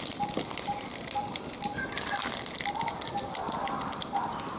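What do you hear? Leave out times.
Cumin seeds and whole spices sizzling and crackling in hot mustard oil in an aluminium kadai.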